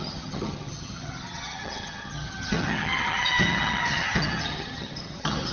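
Basketball bouncing on a hard court floor: a run of about five dribble thuds, starting about three seconds in.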